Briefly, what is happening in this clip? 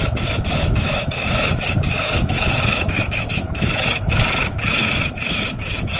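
A wood lathe spinning a long spindle while a hand chisel cuts into it. A rasping, whining cut that breaks off and bites again many times over.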